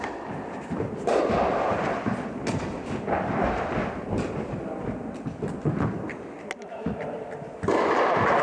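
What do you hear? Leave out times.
Tennis balls struck by rackets and bouncing on an indoor court during a rally: a scattered series of sharp pops.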